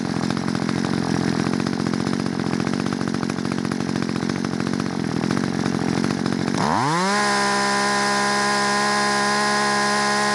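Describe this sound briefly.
Two-stroke chainsaw engine idling at about 2,900 rpm.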